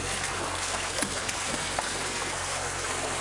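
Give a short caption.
Fast river current rushing and splashing around a canoe running through rapids: a steady, loud water rush.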